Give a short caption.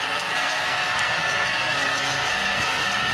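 8-axis CNC machine running a pitch-circle drilling cycle in automatic mode on a large casting: a steady machine noise with several held whining tones over a light mechanical rattle.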